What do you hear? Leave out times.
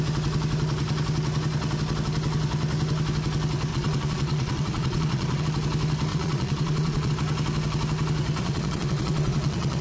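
Suzuki Satria's single-cylinder four-stroke engine idling steadily while its manual cam chain tensioner is set by ear.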